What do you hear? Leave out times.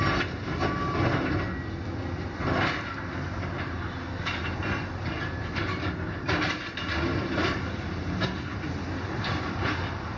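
Diesel engine of an XCMG tracked hydraulic excavator running steadily under load. Over it come repeated crashes and clatter as its grapple breaks a concrete-block wall and the blocks tumble onto the rubble pile.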